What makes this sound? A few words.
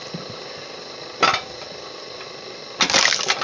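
firewood processor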